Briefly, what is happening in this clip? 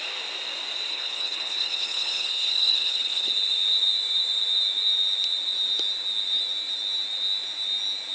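Siemens Class 350 Desiro electric multiple units: a high-pitched electric traction whine made of several steady tones as one unit pulls away.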